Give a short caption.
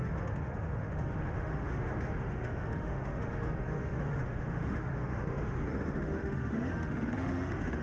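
TM 250 dirt bike engine running and revving up and down at low speed, with other dirt bikes running close by.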